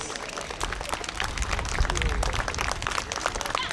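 Crowd applauding: many scattered hand claps at once, not in time with each other.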